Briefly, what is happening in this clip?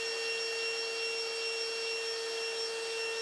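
Tesco electric air pump whining at a steady pitch.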